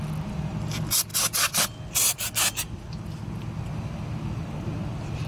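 Cleaning of a rear drum-brake hub and backing plate: a quick run of about seven short, sharp hissing strokes bunched between a half and two and a half seconds in, over a steady low hum.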